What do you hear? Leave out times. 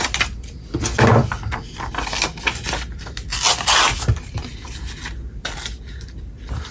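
Paper being cut by hand with scissors and handled: scratchy rustling and snipping, broken by a few sharp taps.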